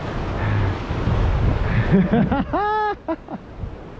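Ocean surf washing and breaking over rock ledges, a steady rushing wash. About two seconds in, a man gives a brief wordless groan of dismay, rising then falling in pitch.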